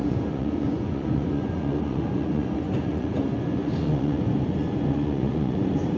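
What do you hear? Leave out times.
CPTM Line 13 electric commuter train running along the track, heard from inside the carriage.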